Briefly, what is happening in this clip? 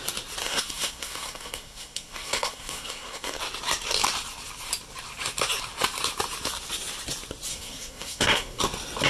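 Paper booklets and a cardboard box insert being handled and packed away.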